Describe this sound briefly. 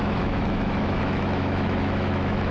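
Ultralight trike engine running steadily in flight, with wind rushing over the microphone.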